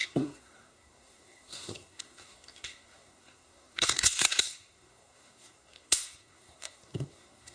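Glock 19 pistol being cleared by hand: sharp clicks and snaps as its action and slide are worked. They come singly, with a quick cluster about three and a half seconds in and another near the end.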